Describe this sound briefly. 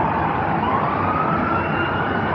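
Emergency vehicle siren wailing.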